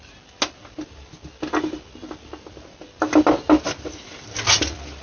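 Small clicks and light metallic taps from handling lithium-ion cells and a soldering iron during soldering, scattered through, with a quick run of clicks about three seconds in, the loudest, and another short rattle about a second later.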